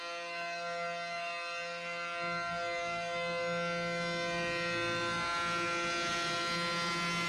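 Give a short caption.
ACA Allertor 125 rotating outdoor warning siren sounding a loud, steady tone at a constant pitch during a test. Its level swells and fades a little as the horns turn toward and away.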